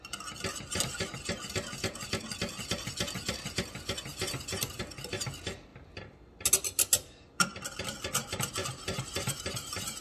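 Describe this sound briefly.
Wire balloon whisk beating thick, cooking grits in a stainless steel saucepan: a fast, continuous rattling scrape of the wires against the pan.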